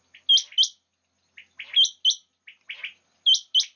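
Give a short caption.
Several caged quails (batair) calling over and over: short, sharp, high whistled notes in quick pairs and triplets, often overlapping one another, with a faint steady high whine behind them.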